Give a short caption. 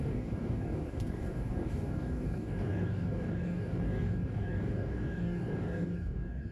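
Loud, steady rumbling noise.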